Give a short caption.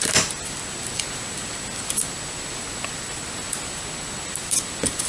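Scattered faint snips and clicks from small craft scissors and from small paper and foam-adhesive pieces being handled, with quiet room tone between.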